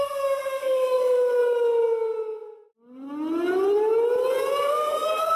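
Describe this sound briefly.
Tornado warning siren wailing.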